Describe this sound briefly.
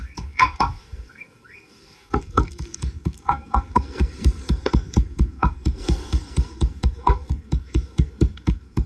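Large curved cleaver-style knife chopping fresh green herbs on a wooden cutting board.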